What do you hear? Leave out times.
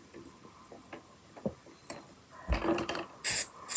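Handling noise from a plastic drink bottle and a cut-open Pringles can: a few faint clicks.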